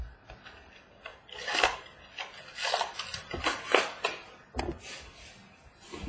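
Trading-card mini box and its foil-wrapped pack being opened by hand: a run of short rustling, tearing and scraping noises, loudest in the middle.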